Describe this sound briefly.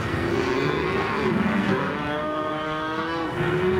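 Cattle in a branding pen bawling over and over. Many calls overlap, and each one rises and falls in pitch.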